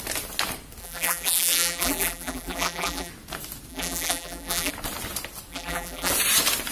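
Thin clear plastic laptop bag crinkling and rustling as the laptop is handled and slid out of it, in irregular crackles. A loud sharp crackle comes about one and a half seconds in, and a longer, denser rustle near the end.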